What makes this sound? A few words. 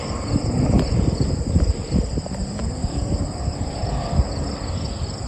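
sports car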